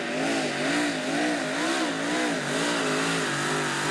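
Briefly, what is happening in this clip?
Supercharged engines of a multi-engine modified pulling tractor running hard under load, the pitch rising and wavering up and down.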